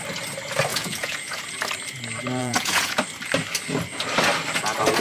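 Live catfish being scooped and handled in a container: a rapid, irregular clatter of clicks and knocks.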